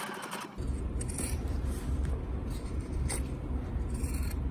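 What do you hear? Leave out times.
Scissors cutting through heavy 10-count cotton canvas and its thick stitched seam allowance.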